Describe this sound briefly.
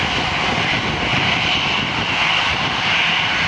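Airbus A330-343 airliner on final approach, its two Rolls-Royce Trent 700 turbofans running at approach power with a high whine over a rushing roar.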